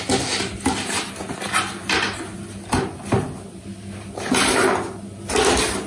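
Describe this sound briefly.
A cat batting, scraping and pushing about an empty cardboard carton on a woven rug: irregular rustling and scraping of cardboard and claws, broken by soft knocks.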